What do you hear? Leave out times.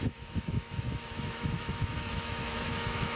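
Tow boat's engine running steadily at speed, a constant drone, with wind buffeting the microphone.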